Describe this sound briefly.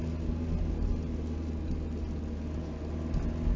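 Steady engine and tyre drone heard inside a moving car's cabin, with a few steady low hum tones.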